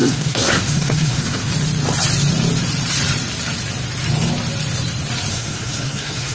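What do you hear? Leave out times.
Fish cake strips and sliced onion frying golden brown in an aluminium wok, sizzling steadily, while a wooden spatula stirs them with a few short scrapes against the pan.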